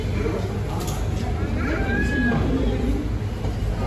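A toddler's brief high-pitched vocal sound about two seconds in, over low background voices and a steady low hum.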